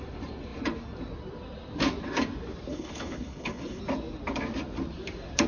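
Irregular light clicks and clinks of a brass propane hose fitting being handled and threaded onto a griddle's gas regulator, with a louder click near the end.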